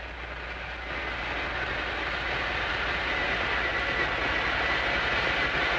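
Hydrophone recording of an ARB boat's engines turning at 600 rpm, heard underwater as a steady rumbling noise that grows louder over the first couple of seconds, with a faint steady whine near the end. Below 800 rpm this underwater sound cannot be told apart from a fishing boat's engine.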